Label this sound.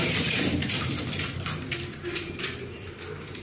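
dog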